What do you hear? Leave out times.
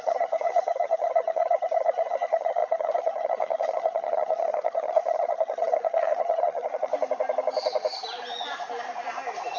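Cururu toad (Rhinella marina) calling: a long, loud, low trill of rapid even pulses from its inflated vocal sac.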